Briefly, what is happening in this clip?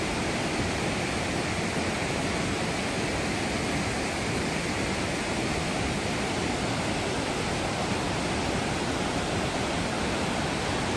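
Thi Lo Su waterfall, a tall multi-tiered limestone cascade, pouring into its pools: a steady, even rush of falling water.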